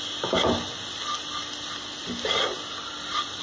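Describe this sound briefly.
Onion, ginger-garlic and ground-spice masala frying in oil in a pan while it is stirred, with a faint steady sizzle.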